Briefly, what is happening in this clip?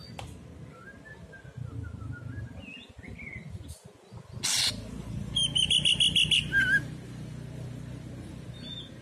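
Male cucak ijo (green leafbird) singing: a long run of short, varied chirping and twittering notes.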